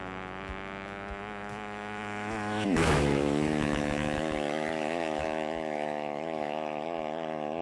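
Racing motorcycle engine running hard at high revs, its pitch wavering slightly. About three seconds in it is at its loudest, with a sharp dip and recovery in pitch, and it drops away briefly near the end.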